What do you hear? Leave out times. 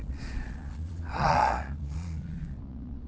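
A man's heavy, winded breathing, out of breath from a sprint.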